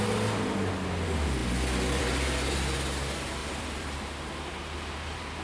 Rainy Day, Traffic Sound
Zoom H2n MS+XY